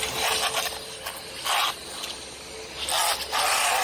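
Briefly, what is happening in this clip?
A small home-built RC car powered by four FPV drone brushless motors, driven in short spurts over paving stones. Four or five brief bursts of whirring and scraping.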